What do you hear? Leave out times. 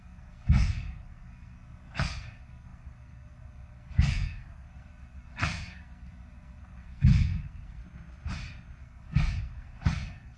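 A taekwondo practitioner's strikes and blocks through the pattern Do-San, each technique landing with a short, sharp snap.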